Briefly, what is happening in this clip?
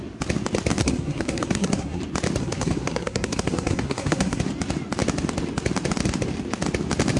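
Aerial fireworks firing in a rapid, unbroken barrage.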